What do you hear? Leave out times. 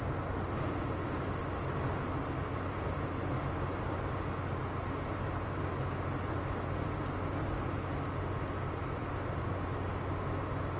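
Steady road noise heard from inside a car at highway speed: tyre and wind noise with a low engine hum underneath, unchanging throughout.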